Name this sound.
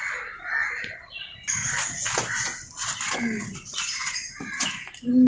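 crow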